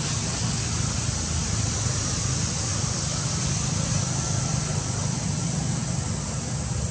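Steady outdoor background noise: a low rumble under a constant high-pitched hiss, with no distinct calls or knocks.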